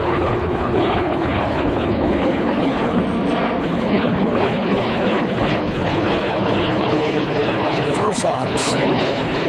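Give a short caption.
Twin-engine jet airliners passing low overhead one after another.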